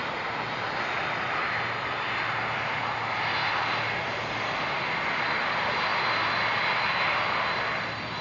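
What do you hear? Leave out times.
Boeing 747-400F freighter's jet engines running at low power as it taxis after landing.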